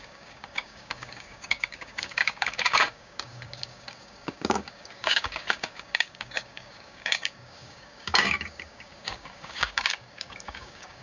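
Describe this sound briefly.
Irregular small clicks, taps and scrapes of a DAB radio's plastic case and inner parts being handled and taken apart, with a screwdriver working on small screws.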